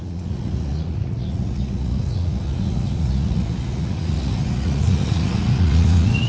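Steady low background rumble, slowly growing louder, with one short high chirp near the end.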